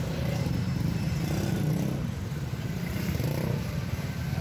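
Several motorcycle engines running at low speed in jammed traffic, a steady low engine sound throughout.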